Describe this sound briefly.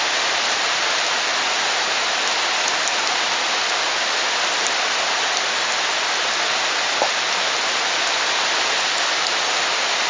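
Steady rain falling on a muddy yard and puddles, an even hiss throughout.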